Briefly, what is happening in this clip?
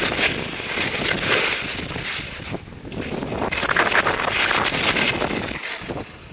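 Skis scraping and carving over firm snow through mogul turns, with wind buffeting the microphone.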